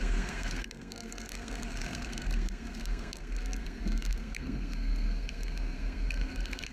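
Car driving on a rain-soaked road: a steady low rumble of the car and wet tyres, with irregular sharp ticks of raindrops striking.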